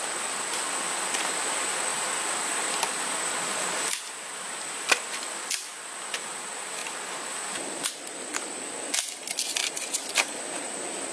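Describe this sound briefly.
Scattered sharp knocks and clicks of hand work with a knife and stones, over a steady high insect drone and an even rushing hiss.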